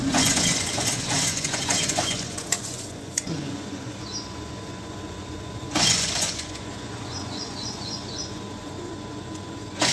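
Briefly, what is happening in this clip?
Industrial lockstitch sewing machine stitching in about nine short bursts.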